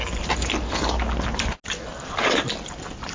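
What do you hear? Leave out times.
People eating with their hands.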